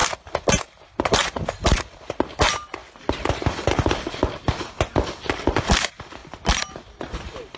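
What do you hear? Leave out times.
Competition pistol shots, about ten fired one at a time, mostly in quick pairs with pauses between.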